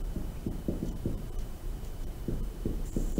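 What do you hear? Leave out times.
Dry-erase marker writing on a whiteboard.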